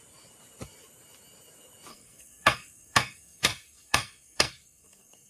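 A machete blade striking a wooden stake set in the ground, a series of sharp wooden knocks. Two light knocks come first, then seven hard strikes at about two a second starting nearly two and a half seconds in.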